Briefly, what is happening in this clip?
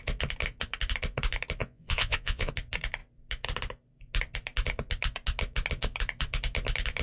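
Stock Yunzii B75 75% mechanical keyboard with Leobog Graywood V3 linear switches and double-shot Cherry-profile keycaps being typed on quickly: a dense, steady stream of keystrokes with a few brief pauses.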